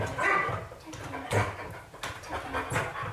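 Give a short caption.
Border collie's paws tapping and thumping on a carpet-topped wooden box, with the dog whining now and then.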